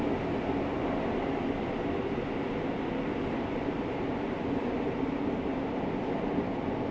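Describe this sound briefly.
Running sound heard inside a Seibu 6000 series train car, with its original unrenewed Hitachi GTO-VVVF inverter: wheel and tunnel rumble under the inverter and traction-motor whine.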